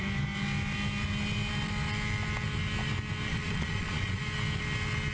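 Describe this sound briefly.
Spec Miata race car's inline four-cylinder engine running hard at racing speed.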